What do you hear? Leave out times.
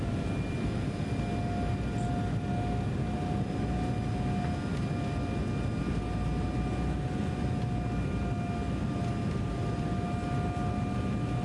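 Jet airliner cabin noise on final approach: a loud, steady rumble of engines and airflow heard from a seat over the wing, with a steady, slightly wavering whine running through it.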